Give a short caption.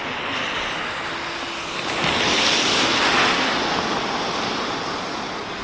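A car driving past on a snowy, slushy road.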